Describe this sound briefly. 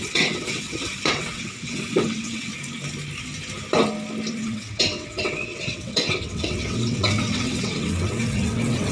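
Sliced garlic, shallots and chillies sizzling in oil in a wok.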